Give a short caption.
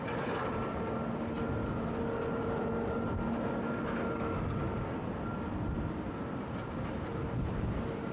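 A paintbrush working oil paint onto a painting board in soft, scratchy strokes, over a faint steady hum.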